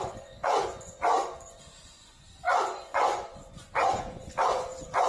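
Labrador puppy barking at a monkey: about eight short barks, three in quick succession, a pause of about a second, then five more.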